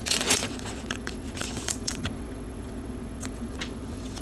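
Thin clear plastic card sleeve crinkling as a trading card is slid into it: a quick run of crackles in the first second, then scattered light rustles and ticks.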